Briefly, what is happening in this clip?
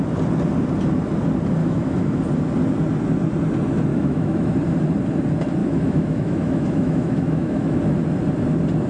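Steady cabin noise of a Boeing 747-400 in flight, heard from a window seat over the wing: a constant low roar from the General Electric engines and the air rushing past the fuselage, with no change in pitch or level.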